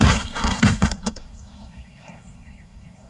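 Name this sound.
birds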